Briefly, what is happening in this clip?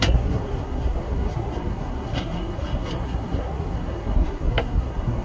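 A hand ratchet wrench clicking in short quick runs, with sharp metal clinks from tightening the antenna's mounting hardware on the tower pipe.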